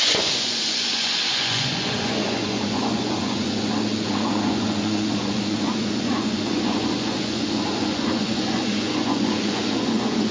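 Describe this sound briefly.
CNC plasma cutting torch cutting steel plate: the plasma arc and its air jet give a loud, harsh hiss.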